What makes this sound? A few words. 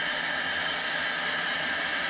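chamber vent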